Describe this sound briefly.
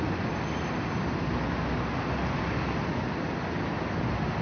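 Steady heavy street traffic noise from double-decker buses, trams and cars running and idling, with a constant low engine hum and no single event standing out.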